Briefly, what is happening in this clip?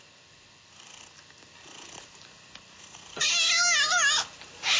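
Domestic cat yowling.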